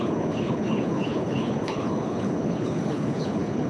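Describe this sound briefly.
Outdoor rural ambience: a steady low background hum with a thin, steady high tone.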